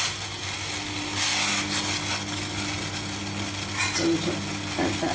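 Water at a rolling boil in a stainless steel bowl over a gas burner, with tamarind soaking in it: a steady bubbling hiss with a few louder surges, and a low steady hum underneath from about a second in.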